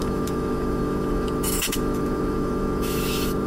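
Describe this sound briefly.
A few sharp clicks and light knocks from 2x4 lumber and a cordless drill being handled while a wooden frame is assembled.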